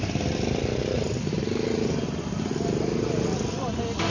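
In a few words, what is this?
motorcycle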